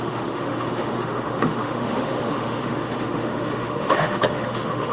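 Aquarium water trickling and bubbling steadily from the tank's filter or air bubbler, over a constant low pump hum, with a couple of louder drips about four seconds in.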